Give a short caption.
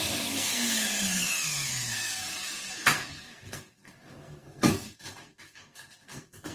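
A power tool's electric motor winding down after switch-off.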